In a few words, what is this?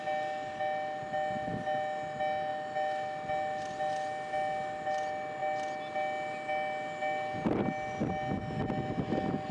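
crossing bell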